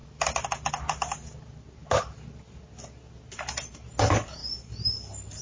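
A quick run of light clicks, then two sharp knocks as a clothes iron is handled and set down on a wooden board. Faint short high chirps come in near the end over a low steady hum.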